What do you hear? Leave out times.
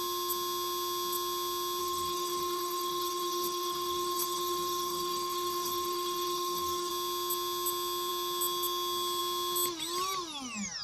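Emax PM1806 2300Kv brushless outrunner motor spinning with no propeller at steady throttle, giving a steady high-pitched multi-tone whine with a few faint ticks.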